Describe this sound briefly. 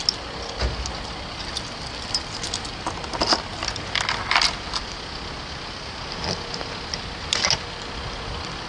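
A bunch of keys jangling.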